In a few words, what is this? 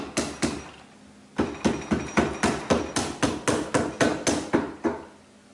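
rubber mallet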